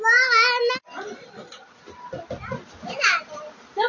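Young children's high-pitched voices: a child calls out for about the first second, then it is quieter, with another short call a little after three seconds in.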